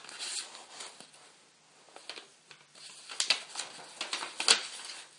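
Plastic bag and paper sheets rustling and crinkling as they are handled. The rustling grows busier and louder in the second half, with a few sharp crackles.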